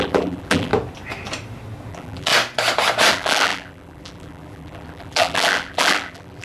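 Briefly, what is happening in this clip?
Sharp clicks and knocks of hand tools and metal parts being handled on an outboard motor, coming in irregular clusters.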